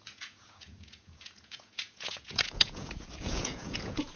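Rottweiler puppy's claws ticking on a laminate floor. About halfway through, the puppy reaches the camera and nuzzles and bumps against it, giving a close, low rubbing rumble with clicks.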